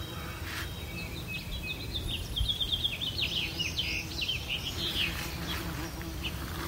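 Bees buzzing faintly as they work the blooms of a butterfly bush, a low steady hum. A bird chirps a quick run of short, falling notes from about a second in, louder than the bees.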